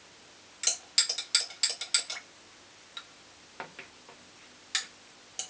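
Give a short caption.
A metal spoon clinking and tapping against a small glass measuring jug in short, scattered clusters of light strikes as a dark liquid mixture is spooned out over a bowl.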